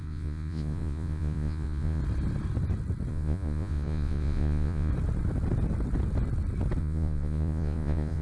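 Royal Enfield Himalayan's single-cylinder engine running at road speed, mixed with heavy wind rush on the microphone.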